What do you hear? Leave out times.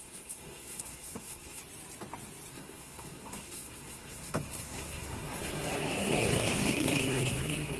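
Stone pestle knocking and grinding in a stone mortar (ulekan and cobek) as chilies and fried food are crushed for sambal, in scattered sharp taps.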